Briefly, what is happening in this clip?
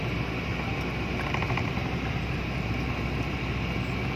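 Steady road noise of a car driving on a wet road, heard from inside the cabin: a low engine hum under an even tyre hiss.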